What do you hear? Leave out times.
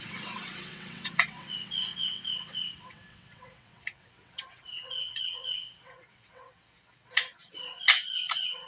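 Metal hand tools clinking and tapping on the valve-cover bolts of a Mitsubishi 4DR5 diesel engine that is not running.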